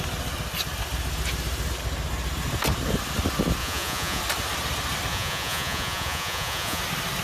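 Mercedes-AMG C63 S's 4-litre twin-turbo V8 idling steadily with an even low pulse. A sharp click comes about two and a half seconds in, then two short knocks.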